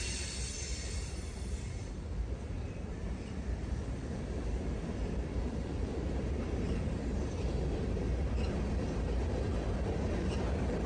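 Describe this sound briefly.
Loaded freight train rolling past, a steady low rumble of its cars with wheel flanges squealing in several high, held tones.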